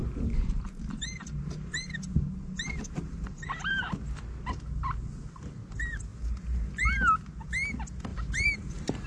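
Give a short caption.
Several young kittens mewing.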